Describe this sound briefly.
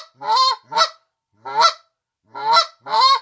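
Reed goose call blown in slow goose rhythm, moans and clucks with each note clean and breaking sharply upward in pitch.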